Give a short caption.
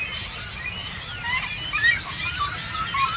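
A dense chorus of many small birds, with short, overlapping chirps and twitters.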